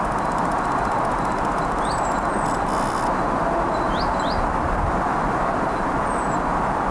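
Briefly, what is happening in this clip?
Small birds giving short, high chirps now and then, scattered through the whole stretch, over a steady low rushing background noise.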